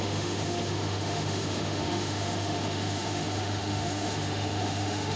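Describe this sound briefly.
Beko front-loading washing machine running a wash cycle, its drum motor humming steadily with a few constant tones.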